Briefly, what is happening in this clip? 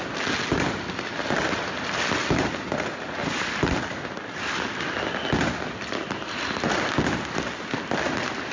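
Fireworks going off without a break: a dense run of sharp bangs, many overlapping, from launches near and far.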